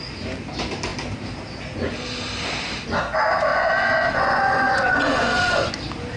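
Low background hush, then a rooster crowing once about three seconds in, a single long call of over two seconds.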